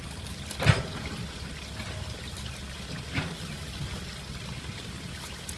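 Water trickling from a woven bamboo fish trap as it is tipped over a plastic bucket, with a few brief knocks, the loudest about half a second in.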